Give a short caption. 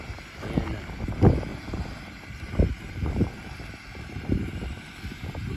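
Metal tongs stirring a cast-iron Dutch oven of food, with scattered clinks and knocks of metal against the pot, over a low rumble of wind on the microphone.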